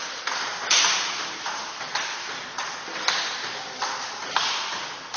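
Table tennis rally: the celluloid ball clicking off the bats and bouncing on the table, roughly one to two sharp knocks a second, each ringing on in the hall's echo.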